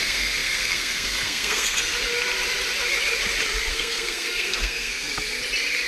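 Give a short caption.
Electric go-kart's motor whining.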